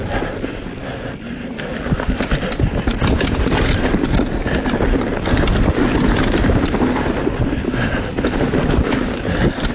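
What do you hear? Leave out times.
Electric mountain bike descending a dirt forest trail at speed: a steady rush of tyres on dirt and leaves, with the bike's frame, chain and suspension rattling and knocking sharply over the bumps.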